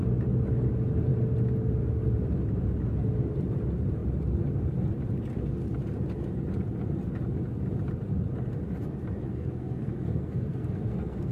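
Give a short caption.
A vehicle's engine running steadily with tyre and road noise, heard from inside the moving vehicle on a dirt track.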